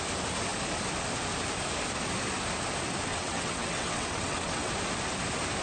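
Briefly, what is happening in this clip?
Heavy rain falling steadily on the trees and the street, a dense, even hiss.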